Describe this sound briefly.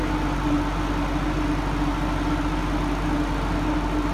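An engine running steadily at one constant speed, a continuous even hum.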